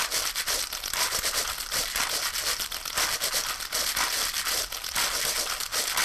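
Fast, continuous plastic clicking and rustling of a puzzle cube being turned at speed, many clicks a second.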